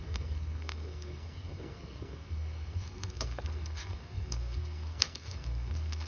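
A young long-tailed macaque handles a paper drink carton and eats from its hands, making small scattered clicks and crackles. They grow more frequent in the second half, with one sharp click about five seconds in, over a low wind rumble on the microphone.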